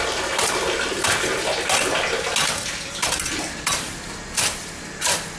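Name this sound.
chopping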